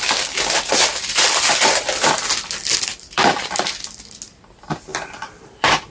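Plastic shrink-wrap being crinkled and torn off a Blu-ray case, busiest in the first three seconds. Then a few handling clicks and one sharp snap about six seconds in as the plastic case is opened.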